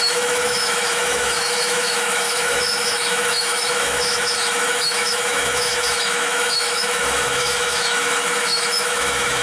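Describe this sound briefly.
Router on a Mostly Printed CNC (MPCNC) slotting MDF with a 1/8-inch bit: a steady motor whine over the rasping noise of the bit cutting through the board. Short low pulses come and go as the machine moves.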